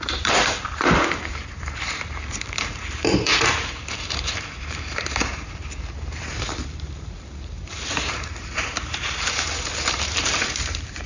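Scissors snip into a rubber balloon filled with small beads, with a sharp click about a second in. Then come scattered clicks and soft crinkling and crackling as the rubber is pulled open and the small gold beads spill out onto the slime.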